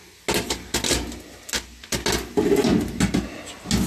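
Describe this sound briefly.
Popcorn popping in a large aluminium pot on a stove: a scattered run of sharp pops, mixed with the pot and its metal lid scraping and clattering several times as they are handled.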